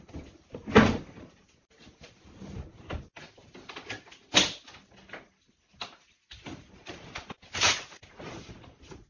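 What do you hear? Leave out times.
Irregular knocks, clicks and thuds of kitchen cabinet fitting work.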